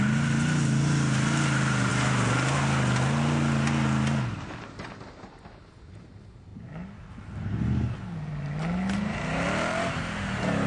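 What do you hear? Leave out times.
Nissan Patrol 4x4's engine revving up and down as it drives off-road.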